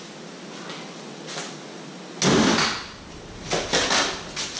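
Dodge Ram pickup's hood slammed shut about two and a half seconds in: a single loud bang that rings briefly. A few fainter knocks follow.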